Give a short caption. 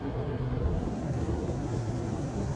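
Mountain stream rushing over rocks in a steady rapid, heard close at the water.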